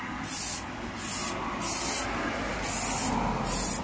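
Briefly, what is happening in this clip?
Aerosol spray-paint can sprayed in short bursts on a steel chair frame.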